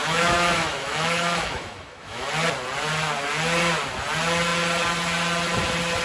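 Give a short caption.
Electric hovercraft's ducted propeller fan running at full throttle, a steady pitched hum.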